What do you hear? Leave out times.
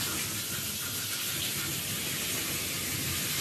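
Handheld shower sprayer running steadily onto wet hair and splashing into a barber's ceramic wash basin as the hair is rinsed.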